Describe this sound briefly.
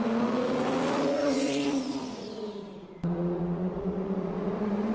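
Turbocharged Nissan 370Z's 3.7-litre V6 on a new downpipe exhaust, accelerating hard. The engine pitch climbs in two long pulls.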